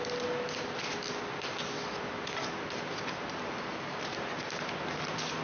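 A sheet of paper being folded and creased by hand: scattered light clicks and rustles as fingers press and run along the folds.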